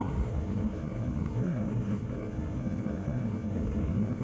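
Steady low rumble of a moving passenger train heard from inside the carriage: wheels running on the rails with a constant low hum.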